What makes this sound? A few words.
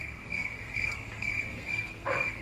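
cricket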